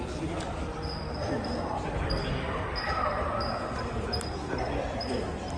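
Ambience of a large hangar hall: indistinct visitors' voices and low thuds over a steady rumble. A faint high tone comes and goes in short dashes, and there is one sharp click about four and a half seconds in.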